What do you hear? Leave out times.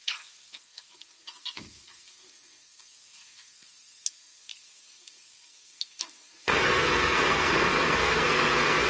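A few scattered light clicks and knocks.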